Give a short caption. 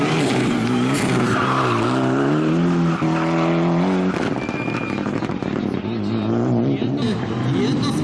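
Ford Fiesta Proto rally car's engine revving hard through a tight stage, its pitch climbing and dropping again and again as it accelerates, lifts off and brakes for the corners, with tyres skidding on the tarmac.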